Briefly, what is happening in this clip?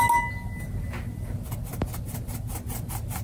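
Flour being sifted through a fine-mesh metal sieve.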